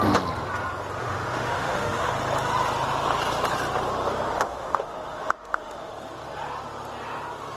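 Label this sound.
vehicle engine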